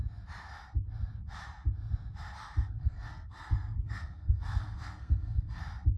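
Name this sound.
breathing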